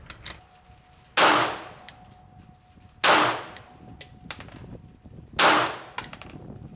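Glock 19 9mm pistol firing three single shots, about two seconds apart, each trailing off in a short echo.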